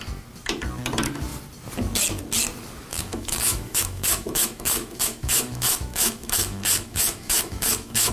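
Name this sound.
screwdriver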